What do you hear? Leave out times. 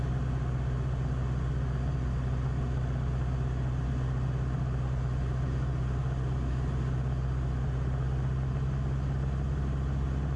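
Beechcraft Musketeer's piston engine and propeller droning steadily in flight, heard inside the cockpit as a constant low hum.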